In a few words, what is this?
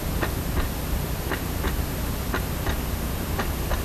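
skateboard wheels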